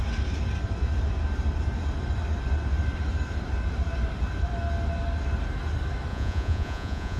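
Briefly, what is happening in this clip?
Union Pacific freight train's diesel locomotive and cars rumbling away past a grade crossing.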